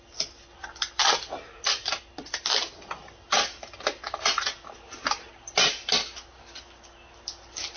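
Paper tags and plastic wrapping being peeled and picked off a hard plastic Doona car seat base: a run of sharp, irregular crackles and clicks, fainter near the end.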